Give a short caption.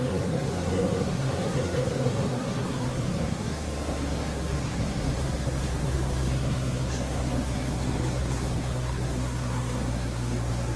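Single-engine light plane's piston engine and propeller drone steadily, heard from inside the cabin.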